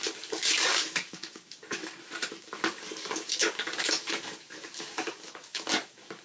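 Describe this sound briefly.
Packaging being opened by hand: irregular crinkling, rustling and tearing of a mail package.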